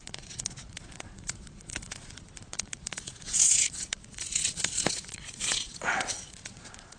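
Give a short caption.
A Finnish-style knife blade peeling a raw potato: a run of short, irregular scraping strokes as the skin is shaved away.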